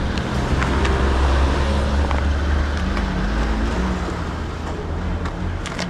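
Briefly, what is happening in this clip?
A road vehicle passes on the road.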